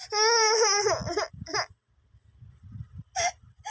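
A toddler's whining cry: one loud, wavering wail of about a second near the start and a shorter one after it, then low rumbling handling noise and a brief vocal sound near the end.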